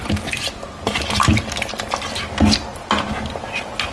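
A plastic spoon stirring beef stew in an Instant Pot's stainless steel inner pot: wet sloshing of broth and chunks of meat and vegetables, with irregular clicks and knocks of the spoon against the pot, the sharpest about two and a half seconds in.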